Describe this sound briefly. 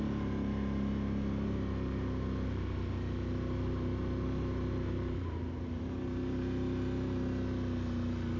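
Can-Am Outlander 850XT ATV's V-twin engine running under load while riding, its pitch dipping and climbing again several times as the throttle changes.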